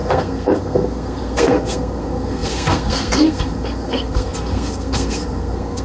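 About five light knocks and taps over the first three and a half seconds, as small toys and a nail-polish bottle are picked up and set down on top of a cardboard box.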